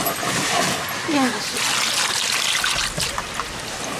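Water splashing and trickling in a plastic basin as hands wash cut pieces of bata fish.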